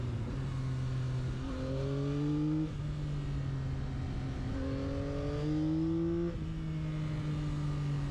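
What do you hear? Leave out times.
2022 Yamaha XSR900's inline three-cylinder engine on its stock exhaust, heard from the rider's helmet, rising and falling in pitch again and again as it pulls through the bends and eases off.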